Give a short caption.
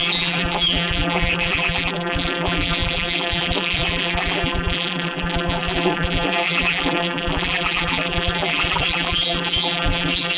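Birds calling.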